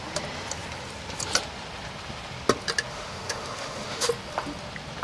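Chiles and their soaking water poured from a pot into a glass blender jar: a steady low pour with scattered soft drips, plops and light clicks against the glass.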